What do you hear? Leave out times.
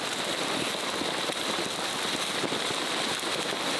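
Heavy rain falling steadily on the tent fabric, heard from inside, over chicken yakitori sizzling and crackling on a charcoal grill.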